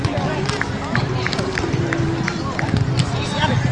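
Indistinct voices of players around the volleyball courts, with scattered sharp taps of volleyballs being struck in play.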